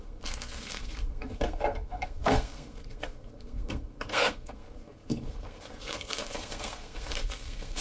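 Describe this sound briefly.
Trading card boxes and wrapped packs being handled and opened by hand: irregular rustling and crinkling of cardboard and wrapper.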